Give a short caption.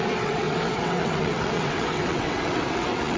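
Heavy tanker truck's diesel engine running steadily as the truck drives slowly through deep mud close by.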